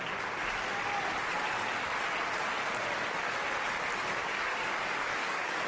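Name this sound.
applause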